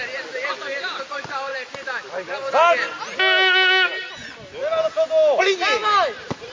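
Men shouting calls across an outdoor football pitch, several voices overlapping. A little after the middle comes one loud, flat held tone of about half a second.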